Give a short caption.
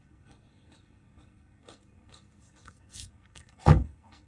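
Close-up mouth sounds of eating: chewing and swallowing the last mouthfuls of raw vegetables, with many small wet clicks.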